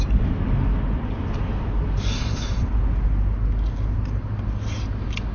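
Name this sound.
utensils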